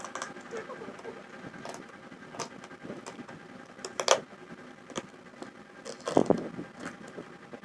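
Hands handling a tape-wrapped cardboard parcel: scattered scratches, crinkles and taps of tape and cardboard, with louder rustles about four and six seconds in.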